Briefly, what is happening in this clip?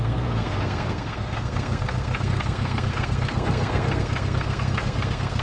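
Volkswagen Type 2 bay-window bus's air-cooled flat-four engine idling with a steady low rumble.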